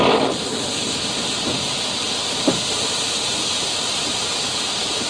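Kimbolton Lava Flow bengal flame catching with a loud burst of noise in the first half-second, then burning with a steady hiss. One short crack about two and a half seconds in.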